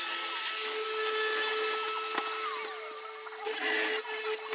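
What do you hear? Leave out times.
Small spindle motor of a 3018 desktop CNC router whining steadily as a 1/8-inch end mill carves lettering into a wooden sign board.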